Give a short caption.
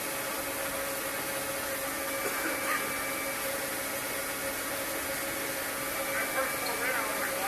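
Steady mechanical hum from nearby machinery, holding several constant pitches at an even level.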